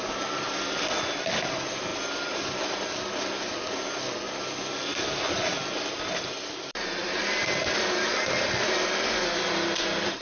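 Handheld Bosch electric mixer with dough hooks running steadily as it kneads a stiff yeast dough in a plastic bowl, with a few sharp clicks along the way. The motor cuts off near the end once the dough has come away from the side of the bowl.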